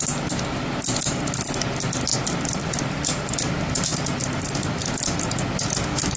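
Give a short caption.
Long acrylic nails and crinkly nail transfer foil being rubbed and pressed onto a plastic nail tip.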